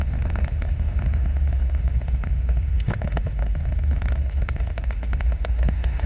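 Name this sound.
motorcycle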